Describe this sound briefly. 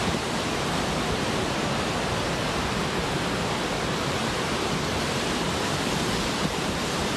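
Atlantic surf breaking and washing up a sandy beach: a steady rushing roar of waves with no pauses.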